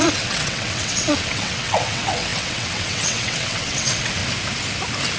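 Chickens softly calling while they feed on watermelon: a short wavering cluck at the start and a couple of brief calls about two seconds in, with faint ticks of beaks pecking at the fruit.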